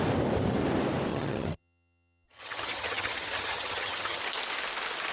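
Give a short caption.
Steady rushing noise, like rain or static, in two stretches.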